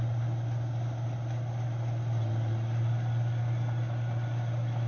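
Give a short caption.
New Holland combine harvester running steadily as it cuts and threshes rice, a loud, even low engine drone with only gentle swells in level.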